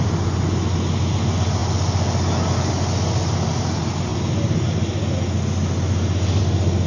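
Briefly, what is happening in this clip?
Diesel engine of a 2008 Morbark 40/36 whole-tree chipper running at a steady speed, a constant low drone.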